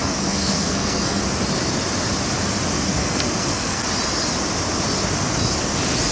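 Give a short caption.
Steady outdoor rumble: wind buffeting the microphone over a distant engine drone.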